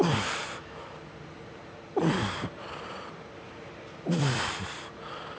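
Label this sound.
human grunt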